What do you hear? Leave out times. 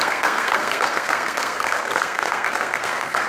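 An audience applauding: many hands clapping steadily.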